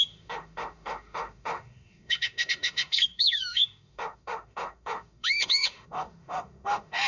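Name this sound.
myna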